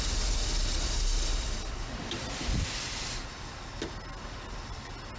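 Steam hissing from a steam locomotive, fading away about one and a half to two and a half seconds in, over a steady low rumble. A few short sharp clinks follow, typical of a shovel scraping dirt out of a steel side-dump car.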